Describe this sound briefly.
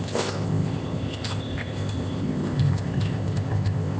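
Eating with the hands from steel plates: rice being squished and mixed with curry, with chewing and light clicks of fingers against the metal, over a low hum.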